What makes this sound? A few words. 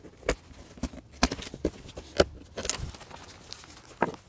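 footsteps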